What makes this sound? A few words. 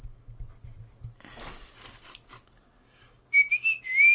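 whistling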